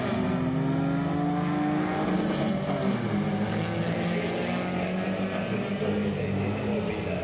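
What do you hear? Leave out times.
Rear-wheel-drive folkrace cars' engines racing, their pitch rising and falling as they rev, with more than one engine heard at once.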